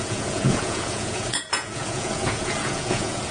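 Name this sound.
cutlery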